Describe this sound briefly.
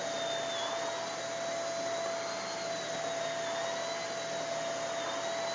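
Shark Navigator NV22 upright vacuum running through its hose with an air-driven turbo brush tool: a steady motor whine under a higher whine that rises and dips as the turbo tool is worked over upholstery and carpet, the brush still spinning on both.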